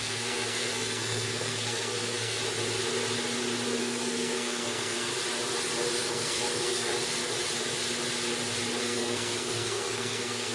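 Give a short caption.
Floor grinding machine running steadily as it wet-grinds a terrazzo floor through a water slurry: a constant motor hum under an even grinding hiss.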